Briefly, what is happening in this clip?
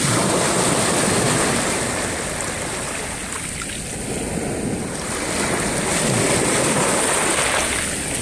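Small Black Sea waves breaking and washing over a pebble beach.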